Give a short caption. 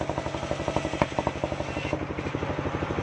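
Engine-driven circular saw on a mobile sawing rig running steadily while ripping waru planks lengthwise, the cutting hiss rising and falling as each plank is fed through and drawn back. Occasional knocks of boards being handled on the saw table.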